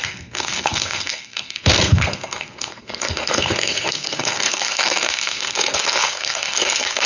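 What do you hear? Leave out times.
Thin clear plastic wrap being peeled and crumpled off a new 3x3 speed cube, crinkling continuously.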